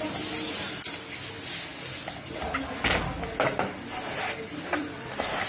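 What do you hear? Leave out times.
A kitchen knife cutting small red onions on a wooden chopping board.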